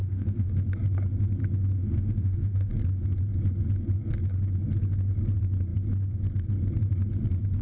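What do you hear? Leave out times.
Steady low rumble of wind and rolling noise on a camera carried on a moving cross bike.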